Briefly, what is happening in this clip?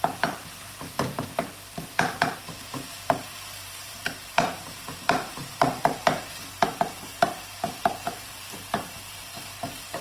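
A spatula stirring and scraping in a pan of frying shredded pork ham, in quick runs of knocks with short pauses, over a steady sizzle.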